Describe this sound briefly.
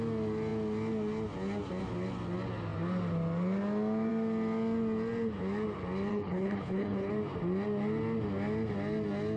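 Two-stroke mountain snowmobile engine revving up and down as it is ridden through deep powder, its pitch rising and falling with the throttle.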